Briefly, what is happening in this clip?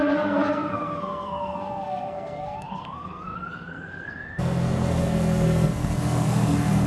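A fire engine's siren wailing.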